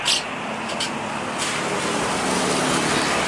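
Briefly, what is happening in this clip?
Airbus A320-214's CFM56 turbofan engines on final approach: a steady jet rumble that grows slightly louder as the airliner nears.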